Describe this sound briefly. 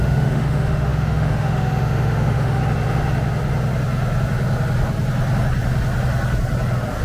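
Saen Saep canal boat's diesel engine running steadily under way, a loud low drone, with the rush of churning water from the wake.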